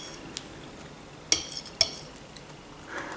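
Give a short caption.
A metal fork clinking against a ceramic plate while picking up food.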